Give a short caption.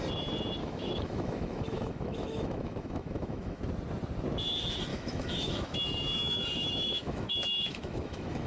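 A car driving fast in a convoy of cars, with steady engine and road noise. A high, shrill, steady tone sounds on and off over long stretches.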